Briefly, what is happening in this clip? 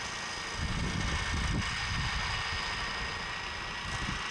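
A carbide hand scraper shaving a chamfer onto a wooden plug, heard over a steady mechanical hum with a thin high whine.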